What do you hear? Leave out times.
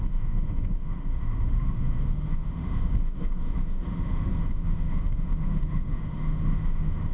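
Quad ATV engine running under way on a dirt trail, with a heavy low rumble. Its pitch rises and falls a few times as the throttle changes.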